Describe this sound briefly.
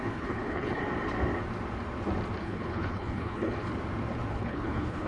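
Running sound inside a JR West 117 series motor car as it pulls away from a station: a steady rumble with occasional rail-joint clicks.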